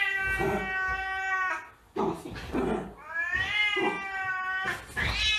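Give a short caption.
Domestic cat yowling: several long, drawn-out meows whose pitch wavers, with short pauses between them.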